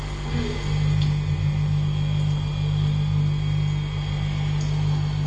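Wall-mounted swimsuit spin dryer running with a steady low hum while its lid is held down, spinning the water out of swim shorts. The hum gets louder about a second in as it comes up to speed, then cuts off near the end with a short burst of noise as the dryer stops automatically.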